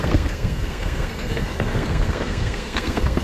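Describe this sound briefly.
Mountain bike rolling down a dirt trail: heavy wind rumble on the microphone over tyre hiss, with a steady scatter of clicks and rattles from the bike over roots and rocks.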